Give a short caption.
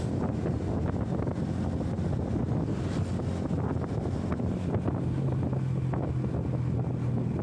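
Wind buffeting the microphone of a motorcycle riding at speed, with the steady hum of its engine underneath.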